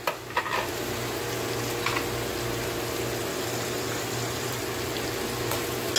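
Chicken masala simmering in a wok with a soft, steady bubbling and a low hum, broken by a few light clicks. Near the end comes one sharp knock as a spoonful of yogurt is tipped into the pan.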